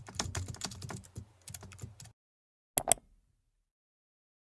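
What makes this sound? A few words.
computer keyboard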